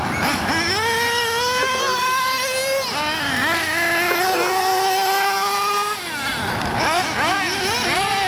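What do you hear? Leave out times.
Small nitro RC buggy engines running at high revs as the 1/8-scale buggies race.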